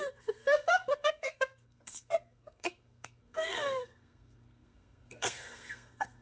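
A person's high-pitched laughter in a quick run of short bursts, breaking off about one and a half seconds in, followed by a few breathy laughing gasps and small clicks.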